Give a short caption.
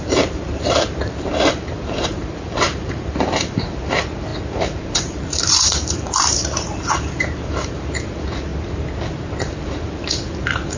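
Chewing and crunching of a pumpkin seed seaweed crisp.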